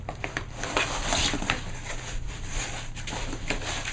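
A dog tearing at a cardboard box with its mouth and paw: a run of scratchy rustling and short crackles as the cardboard rips.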